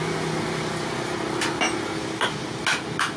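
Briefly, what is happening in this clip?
Hand hammer striking a steel knife blade on a small anvil: irregular metallic blows.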